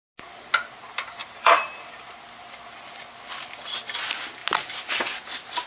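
Scattered clicks and clinks of tools and metal parts being handled under a car, with a sharp knock about two seconds in and another near five seconds, and some rustling in between.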